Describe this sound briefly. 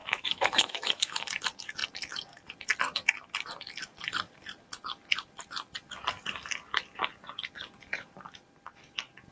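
Cat chewing and licking raw meat chunks close to the microphone.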